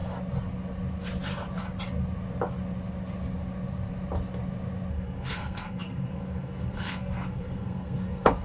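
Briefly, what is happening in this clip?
A chef's knife cutting long purple eggplant on a wooden cutting board: irregular knocks of the blade striking the board, with some rubbing and handling of the cut pieces, over a steady low hum.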